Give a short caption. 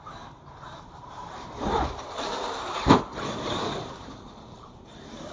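RC monster truck driving over a snowy yard.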